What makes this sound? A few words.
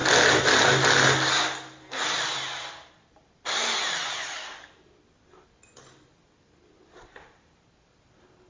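drill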